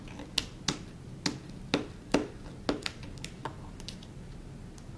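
Adhesive glue strip being peeled up from the edge of a diamond painting canvas, crackling off in about ten small, sharp, irregular clicks that stop about four seconds in.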